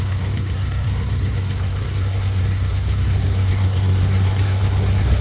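A Fordson E83W's 1172 cc side-valve four-cylinder engine idling steadily and slowly getting a little louder. Its noisy tappet has just been adjusted, so the tappet tick is now slight.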